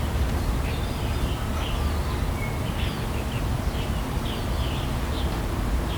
榕園, Jinhu Township - in the Park
in the Park, Birds singing, In the woods
Zoom H2n MS +XY